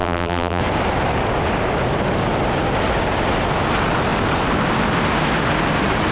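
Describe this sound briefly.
Wind rushing over the action camera's microphone on a moving motor scooter.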